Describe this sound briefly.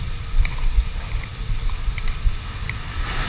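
Wind buffeting the microphone of a moving ride, a steady low rumble.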